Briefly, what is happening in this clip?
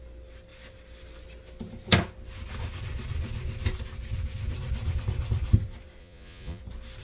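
Wadded paper towel rubbing graphite powder into an armor plate with firm circular buffing strokes.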